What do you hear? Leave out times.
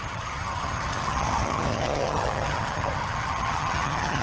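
Rushing wind and road noise from a moving vehicle.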